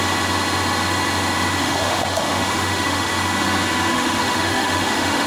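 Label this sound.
lathe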